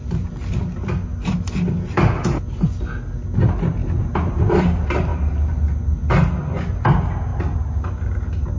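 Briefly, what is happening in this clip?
Scattered small clicks, knocks and rubbing from a car's in-tank fuel pump assembly being worked by gloved hands as its hoses are pried off and it is eased out of the tank opening.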